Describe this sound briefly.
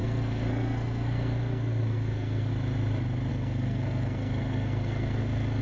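Yamaha Bear Tracker 250 quad's single-cylinder four-stroke engine running steadily under load as it climbs a gravel track, heard from on board the machine.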